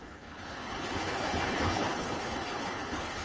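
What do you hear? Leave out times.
A concert audience's crowd noise between songs.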